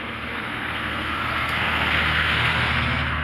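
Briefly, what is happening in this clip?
A car driving past close by.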